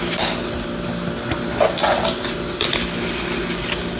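Light clicks and taps of playing cards being set down on a tabletop and handled, the sharpest about half a second in and another near the end, over a faint steady hum.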